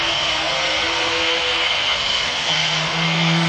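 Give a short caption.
Boeing 727's three Pratt & Whitney JT8D turbofans running at taxi power: a steady jet roar with a constant high-pitched whine.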